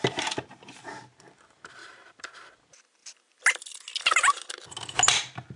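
Plastic fire-alarm light housing being handled and pushed back into its plastic back box: scattered light clicks and rattles, then a louder stretch of scraping, squeaky plastic about three and a half seconds in.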